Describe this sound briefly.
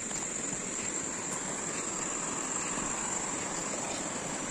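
Insects chirring in one steady, high-pitched drone from the surrounding grass, over the low rustle of footsteps on a dirt trail.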